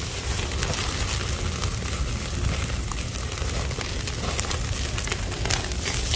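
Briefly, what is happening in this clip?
Rice-straw fire burning hard under a wire grill of pork belly.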